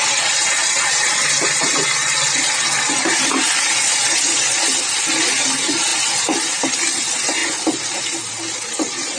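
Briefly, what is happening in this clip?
Water poured into hot frying onion-tomato masala in a kadai, hissing and sizzling, while a wooden spatula stirs it with light knocks and scrapes against the pan.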